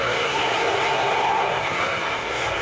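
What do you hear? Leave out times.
Wood lathe running steadily at about 1800 rpm, a constant motor hum, while a hand-held turning tool cuts a spinning wooden pen blank with a light hiss.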